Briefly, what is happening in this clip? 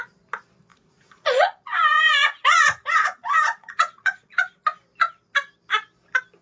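Boys laughing helplessly.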